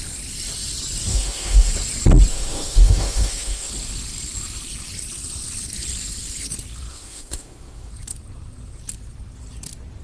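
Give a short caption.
Three-armed fidget spinner with metal bearings whirring as a steady airy hiss, flicked into spin and stopped short several times, with clicks of handling in between.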